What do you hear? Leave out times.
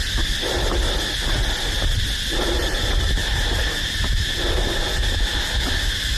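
Evening chorus of insects in tropical vegetation, a steady shrill high-pitched trilling that never stops.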